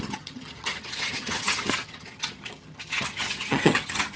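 Small plastic blind-bag packet crinkling as it is worked open by hand, in a run of irregular crackles.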